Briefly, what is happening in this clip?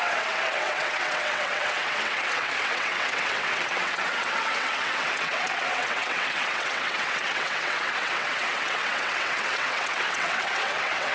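A theatre audience applauding steadily, with occasional cheering voices rising above the clapping.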